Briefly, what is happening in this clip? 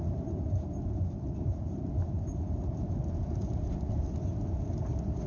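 Boeing 787-9's Rolls-Royce Trent 1000 engine and roll-out rumble heard inside the cabin during the landing roll, a steady roar with a constant whine.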